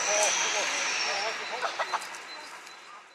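Class 52 steam locomotive and its train moving away, a steady rushing noise with short voices over it, fading out to silence a little before the end.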